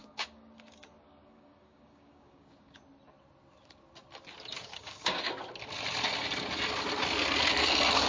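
Floor jack being lowered and then rolled out across a concrete driveway, its wheels and frame rattling; a few light clicks first, then the rolling rattle builds about halfway through and fades out near the end.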